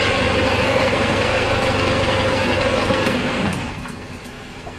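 PLD1200 batching machine's geared electric drive motor running steadily, then switched off about three and a half seconds in, its pitch falling as it runs down.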